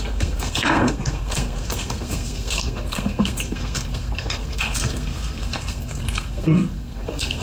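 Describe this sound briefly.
Close-up eating sounds: hot and sour sweet-potato noodles (suan la fen) slurped from a paper cup, mixed with chewing.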